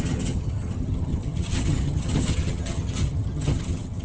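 MAZ-215 articulated city bus under way, heard from inside the passenger cabin: a steady low rumble of engine and road noise, with irregular clicks and rattles from the body.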